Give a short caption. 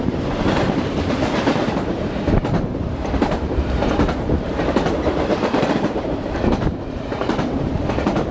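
Long freight train's cars rolling past, a steady loud rumble and rattle with repeated clacks of the wheels over the rail joints.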